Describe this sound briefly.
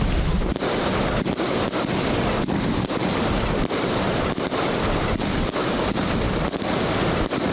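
A Luypaers Arabian Leopard 100-shot compound firework cake firing.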